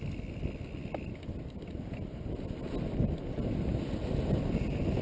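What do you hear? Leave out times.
Mountain bike descending a dry dirt trail: its tyres roll over dirt and gravel while wind buffets the mounted camera's microphone in a continuous rumble.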